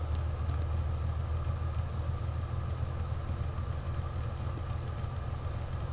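Bedini pulse motor's magnet rotor spinning with a steady hum and whir, picking up speed with its pickup coil shorted.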